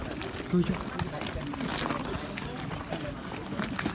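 A man's short shout about a second in, over the voices of a group of men outdoors, with a few sharp knocks scattered through.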